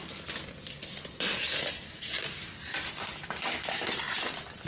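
Packaging being handled by hand, crinkling and rustling in irregular bursts, with the loudest crackle about a second in.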